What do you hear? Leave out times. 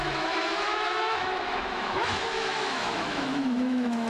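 Rally car engines at full throttle, one car after another: a BMW E30 3 Series, a Porsche 911 and a Nissan 350Z. The engines rev up through the gears with a drop at each shift, and rev and fall again when the drivers lift for corners.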